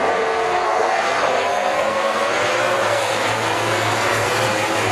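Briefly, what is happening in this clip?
A pack of MotoGP racing motorcycles' four-cylinder engines at high revs as the bikes pass through a corner. Several engine notes overlap, each rising and falling in pitch.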